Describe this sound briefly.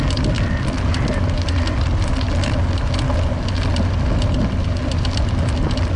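Steady, even drone of a vehicle in motion, a low motor hum with running noise over it and small scattered ticks and knocks.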